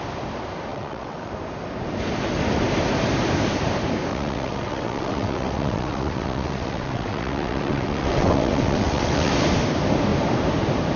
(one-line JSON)
{"title": "金崙海灘, Jinlun, Taimali Township - Sound of the waves", "date": "2018-03-15 16:55:00", "description": "Sound of the waves, at the beach, The sound of a distant train\nZoom H2n MS+XY", "latitude": "22.53", "longitude": "120.97", "timezone": "Asia/Taipei"}